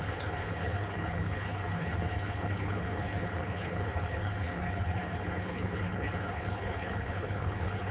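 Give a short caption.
Inside a train's driving cab at steady running speed: a steady low hum with a constant whine from the drive equipment.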